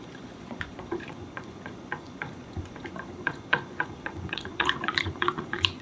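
Silicone-coated balloon whisk beating egg yolk, milk and oil in a glass bowl: light, irregular clicks and splashes of the whisk against the glass and the liquid, coming quicker and louder toward the end.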